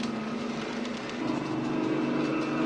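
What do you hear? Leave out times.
Sound decoder in a Bachmann Class 55 Deltic model locomotive playing a recorded Napier Deltic diesel engine sound through its EM2 speaker, the engine note running steadily and shifting in pitch a few times, with light clicks throughout.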